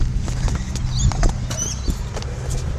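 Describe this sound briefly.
Wheels rolling over concrete with a steady low rumble.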